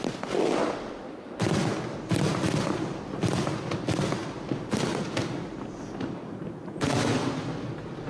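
Aerial firework shells bursting in a run of sharp bangs, some in quick clusters of two or three, each followed by a short lingering tail. The loudest come near the start and about seven seconds in.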